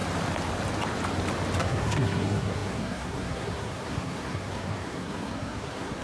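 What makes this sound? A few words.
river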